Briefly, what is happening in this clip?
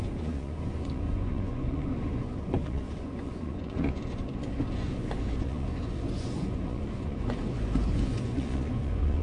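Off-road 4x4 engine running as the vehicle drives a rough track, heard from inside the cab, with occasional short knocks.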